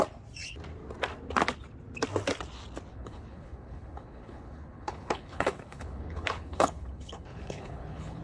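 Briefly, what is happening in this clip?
Skateboard wheels rolling on smooth concrete, with about a dozen sharp clacks of the board being popped and landing during flatground trick attempts.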